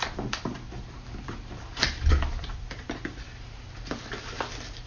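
Cardboard product box being handled and opened: scattered light clicks, taps and rustles of cardboard and packaging, with one louder knock about two seconds in.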